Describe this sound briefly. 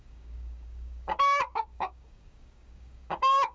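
Domestic chicken calling.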